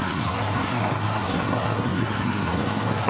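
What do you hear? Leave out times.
BMW R1200GS Adventure's boxer-twin engine running steadily, under a constant noisy rush.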